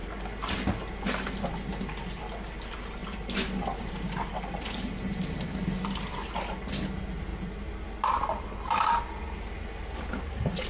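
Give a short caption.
Kitchen tap running into a stainless steel sink as clear plastic items are rinsed under the stream. A few sharp knocks cut through the water.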